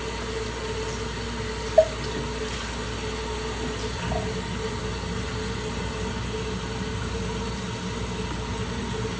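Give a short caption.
Kitchen faucet running steadily into a stainless-steel sink as dishes are washed by hand.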